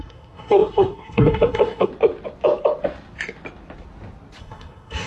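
A garden hose spray hissing, cut off suddenly at the very start. Then a French bulldog whining in a string of short, wavering whimpers.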